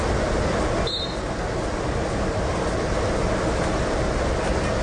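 Steady, loud rushing noise with no clear pitch, with a brief high tone about a second in.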